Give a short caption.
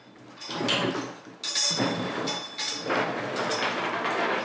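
Irregular metal clanks, knocks and scraping as a heavy cast-iron milling-machine knee hanging from a chain hoist is handled and shifted.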